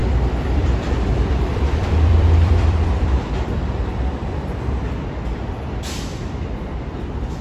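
R142 subway train running with a steady low rumble that swells about one and a half to two and a half seconds in, then a short hiss of air about five and a half seconds in.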